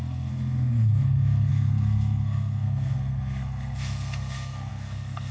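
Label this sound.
vehicle engine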